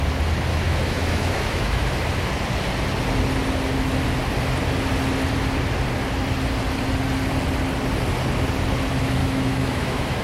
同安渡頭, Kinmen County - Small pier
Small pier, Chicken sounds, Sound of the waves
Zoom H2n MS+XY